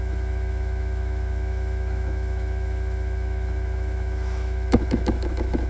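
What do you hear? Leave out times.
Steady electrical hum on a poor microphone line, several fixed tones held at an even level.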